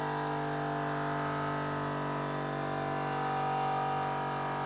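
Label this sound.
air compressor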